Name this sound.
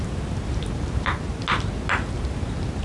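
utensils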